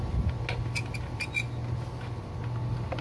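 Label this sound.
fuel pump module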